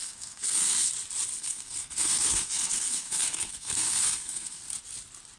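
Cellophane sheet being handled and folded over wet wool, crinkling in several irregular bursts. It cuts off abruptly near the end.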